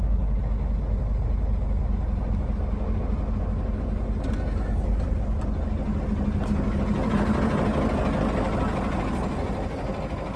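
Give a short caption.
Mercedes-Benz 1936 tipper truck's V10 diesel engine idling steadily.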